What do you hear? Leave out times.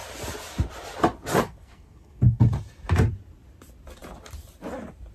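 Cardboard toy box being handled and its inner tray slid out of the outer sleeve.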